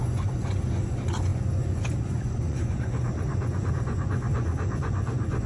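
A Chesapeake Bay retriever panting fast and evenly, over a steady low hum.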